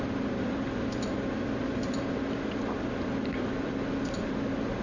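A few faint computer mouse clicks, about a second, two seconds and four seconds in, over a low steady hum.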